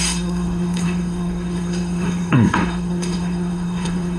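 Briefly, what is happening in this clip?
Metal fork clinking and scraping against a ceramic plate while eating fries with gravy: a few separate clinks spread out.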